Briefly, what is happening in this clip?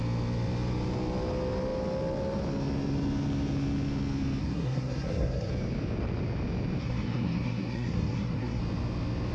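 Sportbike engine at high revs, heard from onboard the motorcycle on track: its pitch climbs steadily under acceleration and drops back at each gear change.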